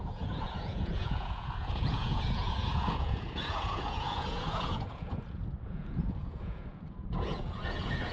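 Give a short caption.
Traxxas X-Maxx RC monster truck running over rough, rocky dirt: drivetrain noise and tires on gravel, with scattered knocks as it hits rocks and a couple of short lulls.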